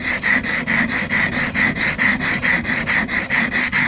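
Bull-nose chisel (aisuki) scraping on a sharpening stone in rapid, even strokes, about five a second. The blade is rocked and turned in a curve as it is stroked, to hone its rounded double bevel.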